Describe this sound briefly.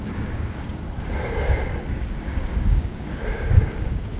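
Wind buffeting an action camera's microphone over a steady low rumble from a bicycle rolling along.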